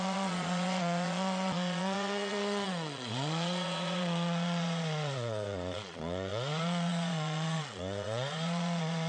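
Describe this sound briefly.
Two-stroke petrol chainsaw at full throttle cutting through a thick log. The engine note holds high through the long cut.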